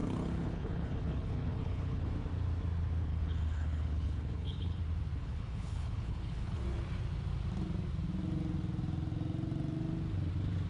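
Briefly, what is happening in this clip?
Motorcycle engine running while riding in traffic, heard from the bike's own camera together with road and wind noise.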